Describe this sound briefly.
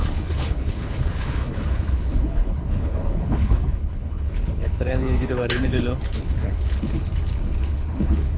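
Steady low rumble of a moving passenger train heard inside the carriage.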